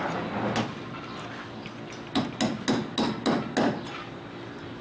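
A hammer driving a nail into a concrete wall: six sharp strikes in quick succession, about three a second, starting a little over two seconds in.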